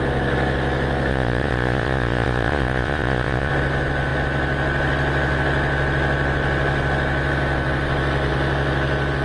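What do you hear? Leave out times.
Paramotor engine and propeller running steadily in flight, a constant loud drone that holds one pitch without revving up or down.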